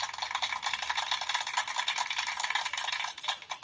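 Rapid, dense rattling that starts abruptly and thins out just before four seconds.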